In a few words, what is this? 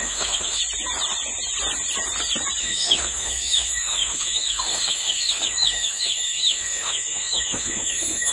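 chicks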